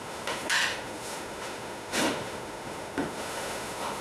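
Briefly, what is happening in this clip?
A wooden bee package knocked down hard on a concrete floor again and again, sharp thumps that jar the bees to the bottom of the cage before they are poured into the hive.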